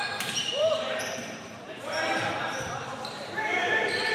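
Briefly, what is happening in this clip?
Volleyball rally in an echoing gym: sharp smacks of the ball being hit and short high squeaks of sneakers on the hardwood floor.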